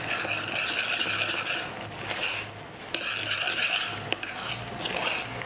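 A spoon stirring thick, risotto-like fregola sarda in a metal saucepan, scraping round the bottom of the pan in repeated strokes with a brief pause partway through. Two sharp taps of the spoon against the pan come in the second half.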